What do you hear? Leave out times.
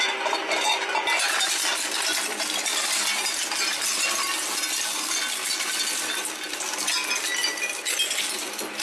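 Dual-shaft shredder running with a steady motor hum while its blades knock, clink and crunch brittle white shell pieces.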